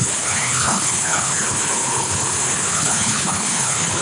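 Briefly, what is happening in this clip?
Oxy-acetylene brazing torch flame hissing steadily while brazing a liquid line filter-drier onto copper tubing.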